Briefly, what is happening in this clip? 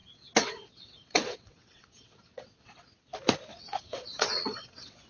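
Irregular crisp snaps of sukuma wiki (collard greens) leaves being broken off the stalks by hand, with faint bird calls in between.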